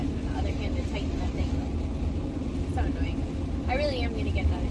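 Steady road and engine rumble heard from inside a moving van's cab.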